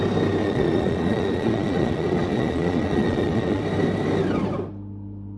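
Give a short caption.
Café Affetto automatic espresso machine running.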